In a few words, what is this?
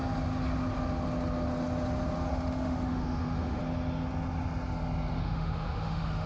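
combine harvester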